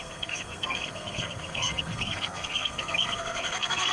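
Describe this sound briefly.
Dawn chorus of wading birds, with many rapid, repeated high calls overlapping.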